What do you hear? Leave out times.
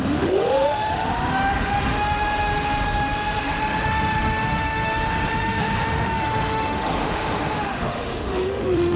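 FPV racing drone's electric motors whining over wind rush on the onboard microphone.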